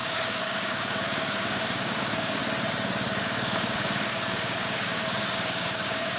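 Steady background ambience: an even hiss with a constant high-pitched whine and a faint low hum, and no distinct events.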